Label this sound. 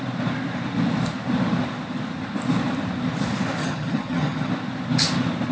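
background noise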